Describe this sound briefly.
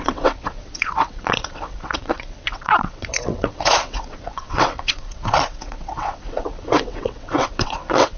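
Close-miked biting and chewing of a Milka milk chocolate bar: crisp snaps and crunches of the chocolate, many small sharp clicks in quick succession.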